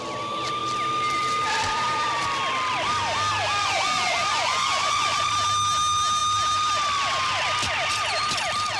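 Several police jeep sirens sounding at once. One wails, rising and holding a long note before falling away, while another yelps in rapid up-and-down sweeps of about four a second.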